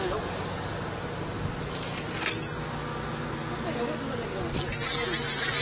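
Steady low machine hum with a single sharp click about two and a half seconds in; near the end the hiss of a high-pressure drain-jetting nozzle spraying water starts and builds.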